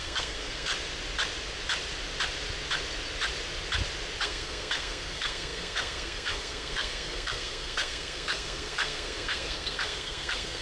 Croome Dale Ln, Malton, UK - field irrigation system ...
field irrigation system ... parabolic ... a Bauer SR 140 ultra sprinkler to Bauer Rainstart E irrigation unit ... what fun ...